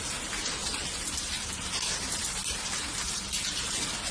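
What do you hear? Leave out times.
A large flock of domestic pigeons bustling in a loft: a steady noisy rustle of wings and movement, full of sharp clicks and wing claps.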